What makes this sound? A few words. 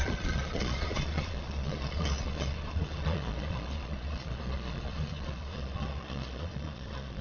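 steam locomotive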